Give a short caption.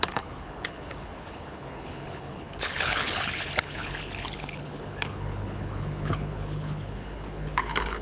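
Handling of cored green bell peppers and peeled onions in a plastic bowl.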